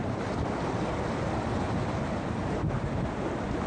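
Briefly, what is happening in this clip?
Long freight train of open wagons rolling past at a distance: a steady rumble of wheels on rails, with a few short sharp clanks.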